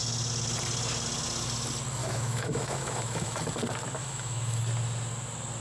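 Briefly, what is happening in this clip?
Hands rummaging through loose soil dumped into a plastic wheelbarrow.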